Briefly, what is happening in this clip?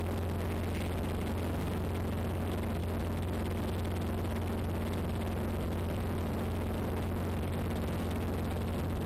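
Small helicopter in steady cruise, heard from inside the cabin: a loud, unchanging low engine and rotor drone over constant wind rush.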